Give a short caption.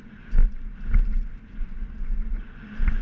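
Mountain bike descending a dirt singletrack, heard from a camera mounted on the bike: wind rumbling on the microphone and tyres rolling over dirt, with the bike rattling and sharp knocks as it hits roots and bumps.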